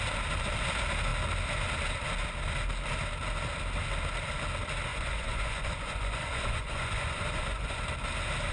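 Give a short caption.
BMW F650GS Dakar's single-cylinder engine running steadily at road speed under heavy wind rush on the camera microphone.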